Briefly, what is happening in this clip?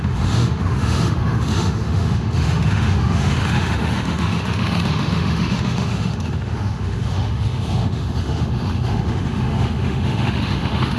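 Car engines with loud exhausts.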